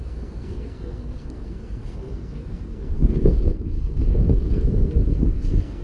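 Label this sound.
wind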